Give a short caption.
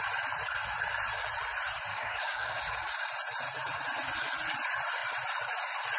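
Steady rain.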